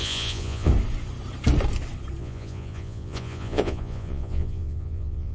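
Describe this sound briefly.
Toyota FJ Cruiser's 4.0-litre V6 running at low speed on a rough dirt trail, a steady low drone.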